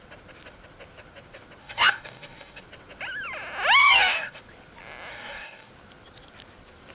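Newborn Bichon Frisé puppy squealing: a short rising squeal about one and a half seconds in, then a louder, longer cry that rises and falls in pitch about three and a half seconds in, followed by a softer rasping sound.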